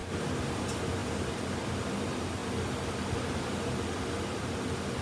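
1989 Chevy Caprice engine idling steadily with the hood open, left running for a transmission fluid check. It gives an even running sound with one steady tone through it.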